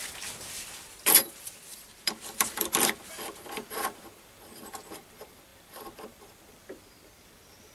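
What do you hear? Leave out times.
Irregular metallic clicks, knocks and scrapes as a steel workpiece is handled and worked loose from an ER collet chuck on a stopped lathe.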